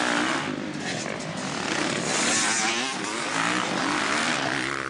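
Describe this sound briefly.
Motocross bike engines revving hard as riders pass one after another through a dirt-track corner. The sound swells and fades with each pass, its pitch rising and dropping as the throttle is opened and the riders shift.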